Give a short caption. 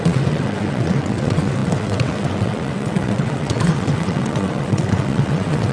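Outdoor stadium ambience: a steady low rumble with scattered short, sharp taps and clicks.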